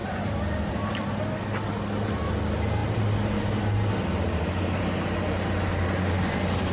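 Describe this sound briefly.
A car driving past.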